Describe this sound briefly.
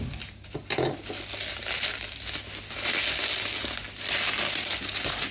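Plastic bubble wrap crinkling and tearing as it is pulled apart and stripped off a package.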